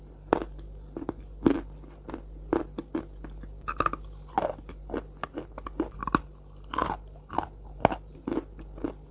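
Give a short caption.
Bites and chewing of pieces of Bogorodsky chalk coated in paste, recorded close for ASMR.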